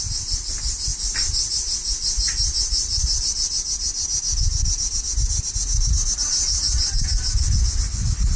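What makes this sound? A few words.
cicada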